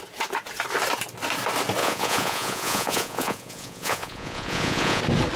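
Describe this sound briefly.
Cardboard box being slit open along its packing tape with a utility knife and its flaps pulled back: a run of sharp, irregular cracks and scrapes.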